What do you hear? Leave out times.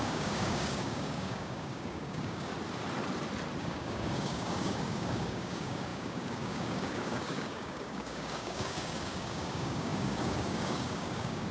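Sea surf breaking and washing over shoreline rocks.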